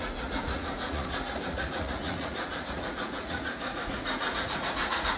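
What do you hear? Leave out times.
Gauge 0 model steam locomotive running along the track.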